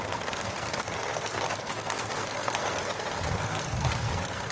Soundscapes > Nature
I Recorded this audio when there was a heavy rain, under h plastic cover ( carfull, loud sound at the end !!)